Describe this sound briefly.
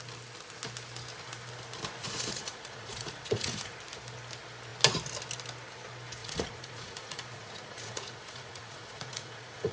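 Pancit noodles sizzling faintly in a large stainless-steel pot as they are tossed and mixed.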